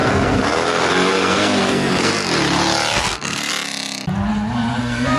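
Off-road 4x4's engine revving hard as it pulls away from the start line, its pitch rising. After a short dip about three and a half seconds in, an engine runs on steadily with a slowly rising tone.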